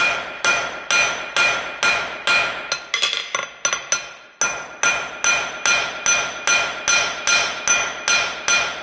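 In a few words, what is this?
hammer on anvil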